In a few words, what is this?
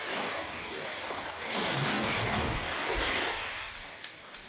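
waves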